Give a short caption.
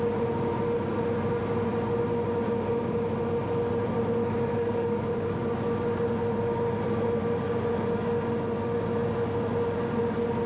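Apex 2037M-DSS three-head deburring machine running steadily: its abrasive belt and two stations of rotating disc heads make a constant hum with a steady high whine.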